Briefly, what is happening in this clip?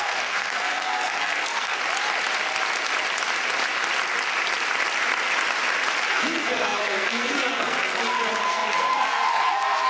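Crowd applause, steady and sustained, from a large audience and choir clapping.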